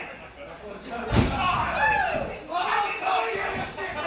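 A heavy thud on the wrestling ring's canvas about a second in, among shouting voices from the wrestlers and the crowd around the ring.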